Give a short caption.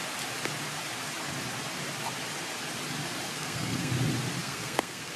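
Heavy rain pouring steadily.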